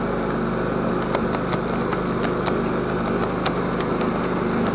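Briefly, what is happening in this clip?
An engine running steadily.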